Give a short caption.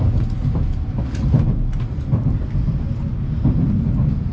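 Steady rumble of an N700S Shinkansen car heard from inside the passenger cabin as the train pulls out of the station and gathers speed.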